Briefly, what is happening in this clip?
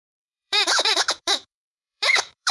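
Rubber squeaky dog toy squeezed in quick bursts: short, high squeaks in groups.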